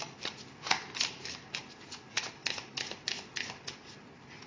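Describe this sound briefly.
A deck of oracle cards being shuffled and handled: irregular light clicks and taps of card against card.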